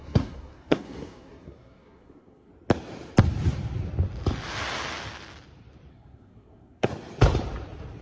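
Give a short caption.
Aerial firework shells bursting, heard from middle distance.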